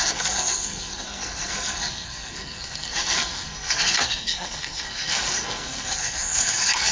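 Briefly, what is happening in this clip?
Electric motor and gears of an MN99S scale RC crawler, running in stops and starts as it drives over stones, leaves and mud.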